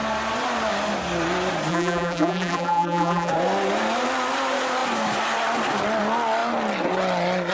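Off-road 4x4 engine revving up and down repeatedly under load, its pitch rising and falling every second or so.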